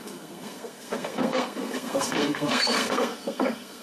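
Paper shopping bag rustling and crinkling as hands rummage in it and lift out papers and a cardboard box, in a run of irregular crackles and light knocks through the middle of the stretch.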